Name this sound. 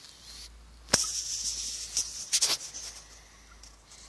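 toad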